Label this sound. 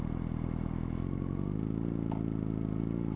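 motorcycle engine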